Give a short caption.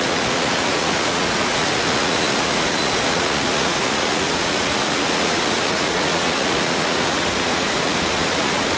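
Fast whitewater river rushing below, a loud, steady, unbroken noise of rapids.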